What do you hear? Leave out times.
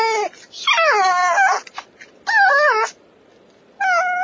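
Long-haired Brussels Griffon whining and crying in five high, wavering cries, the first two sliding down in pitch.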